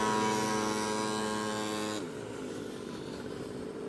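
Pocket bike's small two-stroke engine running flat out as it passes. The high, steady whine falls in pitch and level about two seconds in as the bike moves away, and a fainter engine hum carries on.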